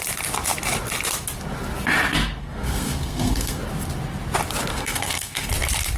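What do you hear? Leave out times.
Foil trading-card booster pack snipped open with scissors and handled, its wrapper crinkling in short, separate bursts.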